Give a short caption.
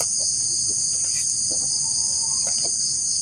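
Steady, high-pitched chorus of insects shrilling without a break, with a few faint ticks over it.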